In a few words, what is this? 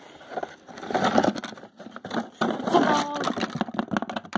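puzzle pieces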